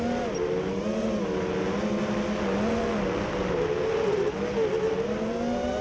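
Brushless motors and propellers of a QAV210 racing quadcopter, heard from its onboard camera: a steady whine whose pitch rises and falls as the throttle changes, over a rush of air.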